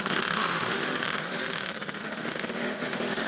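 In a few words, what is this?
mini bike engine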